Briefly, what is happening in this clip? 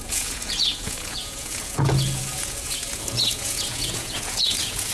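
Sausages sizzling in a frying pan over a small wood fire.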